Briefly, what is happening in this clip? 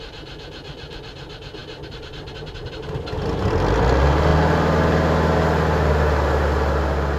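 An engine running steadily.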